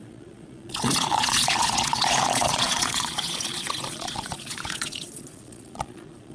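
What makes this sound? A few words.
stirring liquid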